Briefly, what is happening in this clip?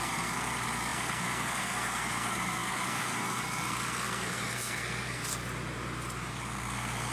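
Belarus MTZ-1221 tractor's six-cylinder diesel engine running steadily as the tractor is driven through slush on a test of its front-wheel drive, which is not engaging.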